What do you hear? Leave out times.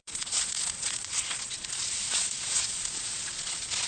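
Whole duck roasting on a spit over glowing charcoal, the coals and basting sauce crackling and sizzling.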